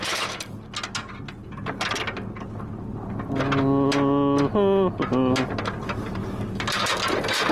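A metal cemetery gate being swung shut and latched, with irregular clanking and rattling over a low steady hum. About halfway through comes a man's drawn-out mock-evil laugh, one long held note that falls away at its end.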